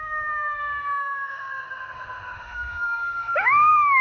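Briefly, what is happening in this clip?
A golden retriever puppy howling along with a siren. A long, slowly falling siren wail holds through most of the stretch.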